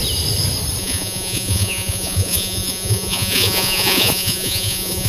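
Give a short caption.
Small birds chirping over and over in quick clusters above a steady low rumble, with a few brief rustles as a nylon cast net is handled in the grass.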